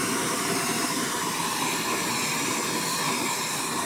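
Handheld gas torch burning with a steady hiss, its flame played over heat-shrink tubing on a battery cable end to shrink it.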